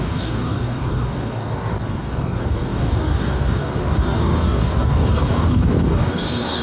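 Street traffic rumble mixed with wind buffeting the microphone. It grows louder about three and a half to five and a half seconds in, then drops back.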